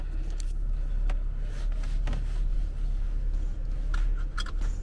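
4x4 camper van heard from inside the cab while crawling over a bumpy grass track: a steady low engine and drivetrain rumble, with scattered knocks and rattles from the body and interior, and a few brief high-pitched squeaks about four seconds in.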